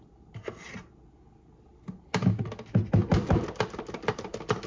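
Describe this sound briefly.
A measuring cup scooping flour: short bursts of scraping and rustling.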